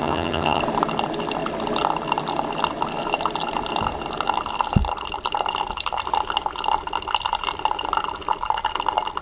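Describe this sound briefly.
Keurig single-serve coffee maker brewing: a thin stream of coffee pouring into a ceramic mug, steady throughout.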